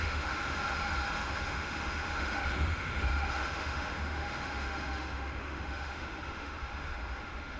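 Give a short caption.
Doodlebug mini bike's small engine running steadily at cruising speed.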